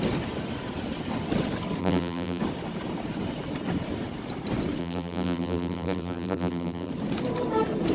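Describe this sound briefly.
Open vintage Sintra tramcar running along its track.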